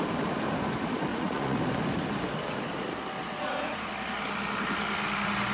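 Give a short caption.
John Deere 6155R tractor's six-cylinder diesel engine running, shortly after a cold start in sub-zero cold.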